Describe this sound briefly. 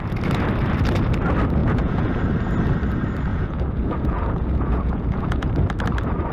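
Wind rumbling and buffeting on the microphone while cycling.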